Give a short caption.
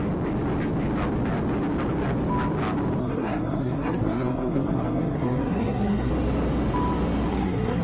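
Steady cabin noise inside a Boeing 737-700 climbing after takeoff: the CFM56 turbofan engines and the rushing airflow, as heard from a window seat.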